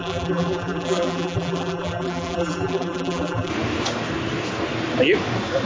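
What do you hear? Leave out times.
Steady machinery and ventilation hum of a large factory hall, with scattered faint clicks and distant voices.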